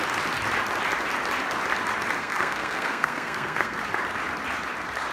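Audience applauding after the band's final chord: many hands clapping in a dense, steady patter that eases off slightly near the end.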